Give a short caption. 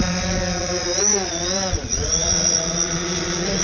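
Quadcopter drone's propellers buzzing as it climbs in sport mode.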